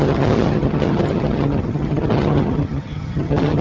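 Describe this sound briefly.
Wind buffeting the microphone: a loud, steady low rumble that swells and eases in gusts.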